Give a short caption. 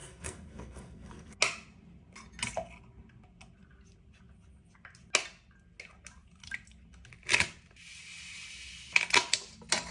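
Close-miked baking prep sounds.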